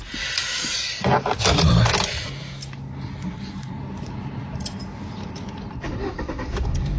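Keys jangling and clicking inside a car, in short rattly bursts with the busiest stretch about one and a half seconds in, over a low steady hum that grows a little louder near the end.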